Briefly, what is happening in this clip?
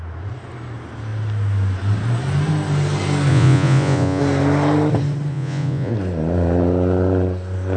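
Rally car engines revving hard as the cars pass at stage speed.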